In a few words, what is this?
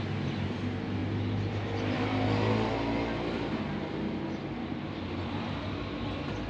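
traffic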